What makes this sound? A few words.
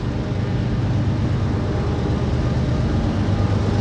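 train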